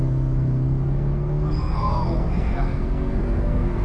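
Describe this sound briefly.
Audi S3's turbocharged 2.0-litre four-cylinder pulling hard under acceleration, heard from inside the cabin. Its note climbs steadily.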